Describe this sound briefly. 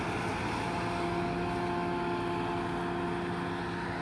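New Holland combine harvester running while cutting and threshing oilseed rape: a steady loud machinery noise with a whine. It grows louder as the machine comes past close by.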